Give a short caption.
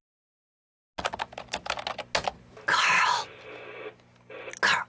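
Typing on a computer keyboard: irregular key clicks.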